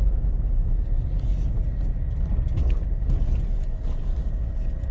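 Car cabin noise while driving slowly along a rough single-track road: a steady low rumble of engine and tyres, with a few small knocks and rattles.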